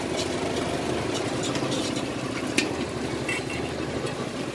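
Street-market background noise over a steady low engine hum like an idling motor, with scattered light metallic clinks and one sharp click about three seconds in.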